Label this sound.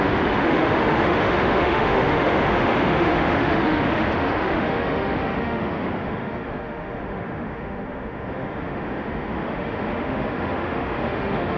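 aircraft wind noise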